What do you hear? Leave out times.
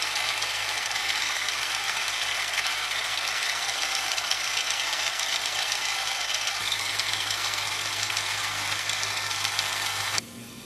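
Benchtop belt sander running steadily while the edge of a leather axe sheath is sanded against its belt.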